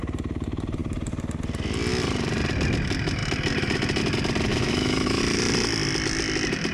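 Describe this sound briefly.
Honda motocross bike's engine revving up and easing off as it is ridden.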